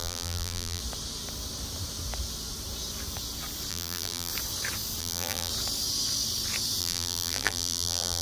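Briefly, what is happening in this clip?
Steady high-pitched chorus of summer insects droning without a break, with a few scattered clicks of footsteps and phone handling and a low rumble underneath.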